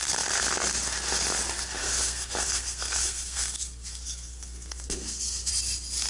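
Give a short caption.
Hands crushing and crumbling lumps of compressed baking soda into powder.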